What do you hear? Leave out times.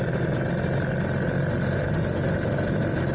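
Motorcycle engine running steadily under way.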